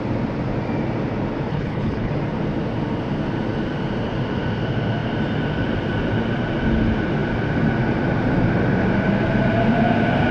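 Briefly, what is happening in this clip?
JR East E233 series electric train pulling away and speeding up.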